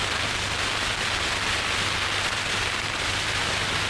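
Steady hiss and faint crackle of an old film soundtrack, over a low steady hum, with no distinct event.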